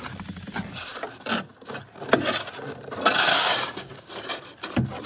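Snow shovel scraping and scooping packed snow in a series of strokes, with a sharp knock about two seconds in and another near the end.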